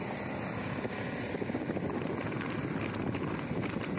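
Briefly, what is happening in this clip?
Wind buffeting the microphone over the steady running noise of a moving road vehicle.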